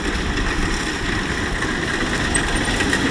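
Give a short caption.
Kubota combine harvester's diesel engine running steadily.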